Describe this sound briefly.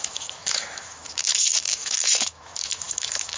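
Foil wrapper of a Magic.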